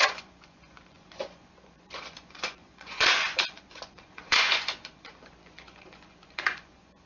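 Clear plastic packaging tray of a Funko Pop box crackling and snapping as the vinyl figure is worked free of it. It comes as a few sharp snaps, with two loud ones at about three and four seconds in.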